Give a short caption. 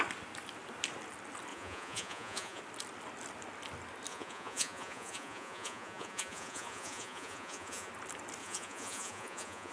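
Close-up eating sounds of a person chewing mouthfuls of rice and curry, with many small sharp clicks and smacks over a steady background noise.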